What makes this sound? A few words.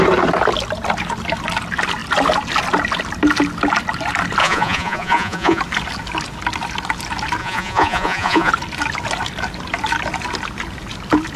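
liquid gurgling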